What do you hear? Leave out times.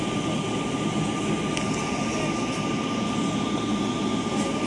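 Boeing 777-200ER's jet engines heard inside the passenger cabin while the airliner taxis: a steady low rumble with a constant thin whine above it.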